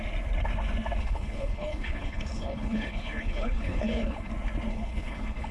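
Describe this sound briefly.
Yamaha 200 outboard motor idling with a steady hum, over low water noise around the boat.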